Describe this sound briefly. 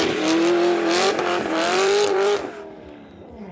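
A Chevrolet Corvette C6's V8 accelerating hard from a standing start. The engine note climbs steeply through the gears, with brief dips at the upshifts.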